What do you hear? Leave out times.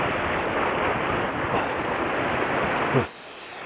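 Sea surf washing and breaking against the rocks just below, a steady rushing noise.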